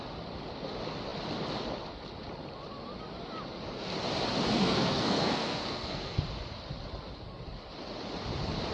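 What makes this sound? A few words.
waves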